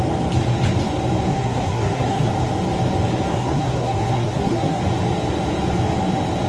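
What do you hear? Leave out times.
Rowenta vacuum cleaner running steadily, its motor giving a constant whine over the rush of air through the hose.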